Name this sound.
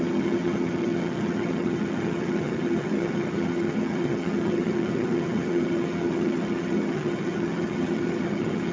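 fan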